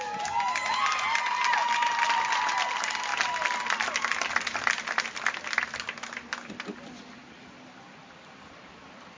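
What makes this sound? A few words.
crowd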